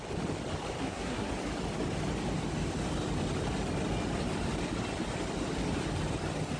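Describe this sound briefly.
A vessel's engines running with a steady low hum, under the wash of rough sea water against the hulls and wind buffeting the microphone.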